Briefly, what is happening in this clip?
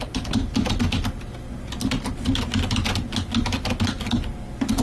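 Typing on a computer keyboard: runs of quick key clicks.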